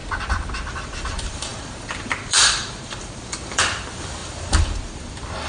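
Marker scratching faintly on chart paper, broken by three sharp clicks a second or so apart, the first the loudest, as marker caps are snapped off and on to change colours.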